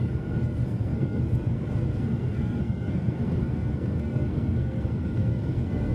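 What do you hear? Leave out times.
Boeing 737-800's CFM56-7B jet engines at takeoff and climb power, heard from inside the cabin over the wing.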